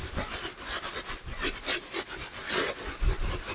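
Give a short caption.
Thin plastic bag crinkling and rustling as food scraps are shaken and squeezed out of it, faint and uneven, with many small crackles.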